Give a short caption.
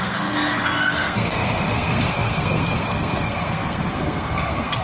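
A classic Ford tractor's engine runs steadily under load, pulling a New Holland 644 round baler whose pickup and drive rattle and click as it bales hay.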